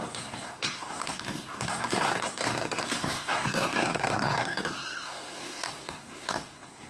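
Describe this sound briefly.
A Maltese, a Golden Retriever and a Husky–German Shepherd mix playing rough on a wooden floor: claws click and scrabble on the boards as the dogs scuffle.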